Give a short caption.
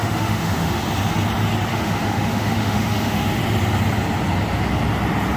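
Road traffic driving through floodwater: steady engine noise and the hiss of tyres through standing water.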